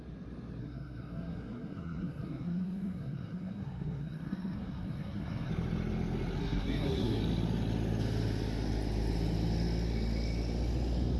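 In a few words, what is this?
fire engine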